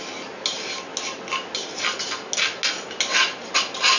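A spoon scraping sauce out of a clay mortar in quick, repeated strokes. The strokes start under a second in and come faster, and a light metallic ring sounds in the later ones.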